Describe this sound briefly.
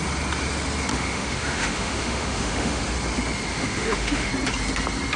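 Steady city street traffic noise with a low hum, dotted with a few faint clicks and knocks.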